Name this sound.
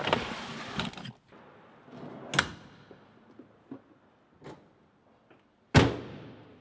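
plastic tubs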